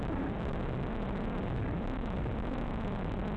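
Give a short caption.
Cobra Gold Edition brushless motors and propellers of an FPV quadcopter heard on board: a loud, rough buzz whose pitch keeps rising and falling with the throttle.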